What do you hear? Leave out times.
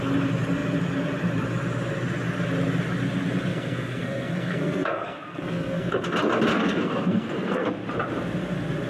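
Sany crawler excavator's diesel engine running steadily under hydraulic load.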